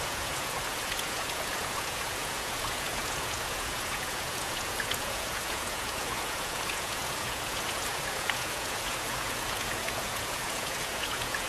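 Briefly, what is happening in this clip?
Soundscape of steady falling rain: an even hiss with scattered small drop ticks, unchanging throughout.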